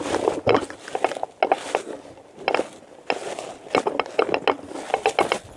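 Footsteps crunching through dry fallen leaves, with clusters of sharp crackles coming irregularly about every half second to a second.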